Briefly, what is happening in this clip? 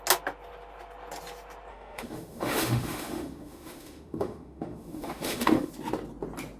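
Cardboard packaging of a PC power supply being opened and handled.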